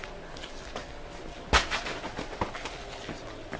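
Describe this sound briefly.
A football kicked against a metal gate: a few sharp bangs.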